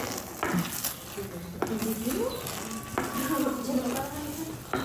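Metal tongs clinking against the rim of a large stockpot as cooked chicken pieces are lifted out of the broth: four sharp clicks about a second and a half apart, over a low steady hiss.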